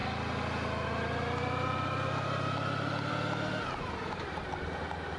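Honda Pan European ST1100's V4 engine accelerating, its note rising steadily for about four seconds, then dropping away as the throttle is closed.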